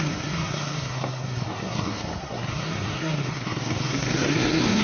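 ATV engine pulling a rider on a boogie board across grass. It runs lower in the middle, then revs up and gets louder near the end.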